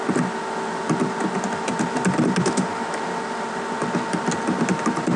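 Computer keyboard typing: irregular runs of key clicks with short pauses between them as a short phrase is typed.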